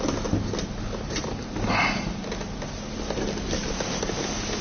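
Handling noise as a robot vacuum's plastic body is turned over in its cardboard box and polystyrene packing: faint rubbing and scraping with light knocks, and a brief rustle about two seconds in.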